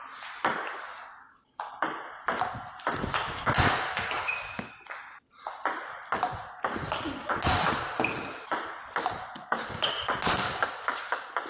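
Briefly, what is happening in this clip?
Table tennis rally: the ball cracking off the bats and clicking on the table in quick alternation during a topspin-against-topspin exchange.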